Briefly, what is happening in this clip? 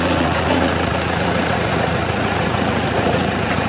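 A motor vehicle engine running steadily with a low hum.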